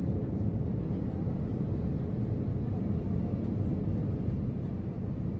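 Steady low rumble of a jet airliner's engines and rushing air, heard inside the passenger cabin during the final approach to landing.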